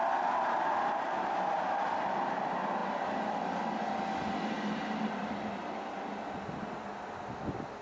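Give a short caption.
Two diesel locomotives, BB 75095 and BB 60175, passing on the line.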